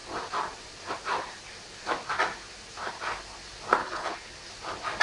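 Fingers peeling the charred skin off a roasted hot green chili pepper on a plastic cutting board. The result is a string of short rubbing and scraping sounds, about two a second, with sharper taps about three and a half seconds in and again near the end.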